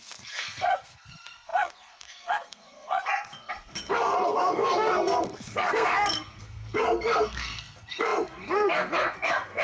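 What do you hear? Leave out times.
Siberian husky puppies yipping in many short, quick calls as they eat from their bowls.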